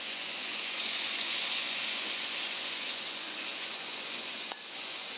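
Marinated prawns shallow-frying in coconut oil in an iron wok: a steady sizzle, with a single light click near the end.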